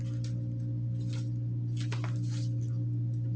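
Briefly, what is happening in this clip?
A steady low hum or drone with a few fainter, higher steady tones over it, unchanging throughout. A handful of faint, brief ticks come and go over it.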